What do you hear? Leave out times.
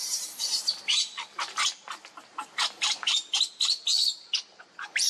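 Baby macaque squealing and crying in a quick run of short, high calls.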